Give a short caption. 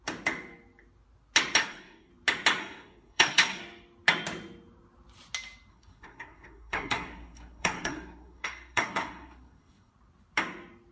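Soft-face hammer striking a socket that drives a bearing into a Toyota Landcruiser's front axle housing.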